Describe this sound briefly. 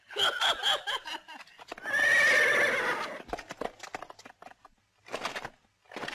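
Horses whinnying several times.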